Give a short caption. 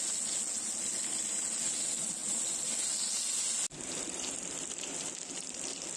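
Masala-coated fish shallow-frying in hot oil in a flat black iron pan, sizzling steadily.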